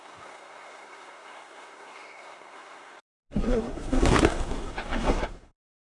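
Audience applauding steadily for about three seconds, then a sudden cut and a short, loud, rushing burst of sound lasting about two seconds.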